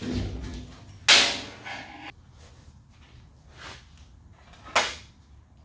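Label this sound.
plasma cutter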